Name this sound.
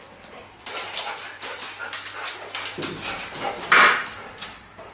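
dog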